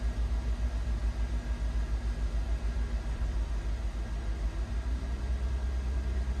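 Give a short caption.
Autosan Sancity M12LF city bus under way, heard from the driver's cab.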